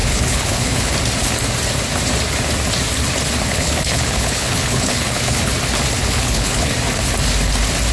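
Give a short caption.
Steady rain falling, an even hiss with scattered drop taps.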